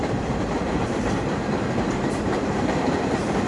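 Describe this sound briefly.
New York City subway train running on the tracks.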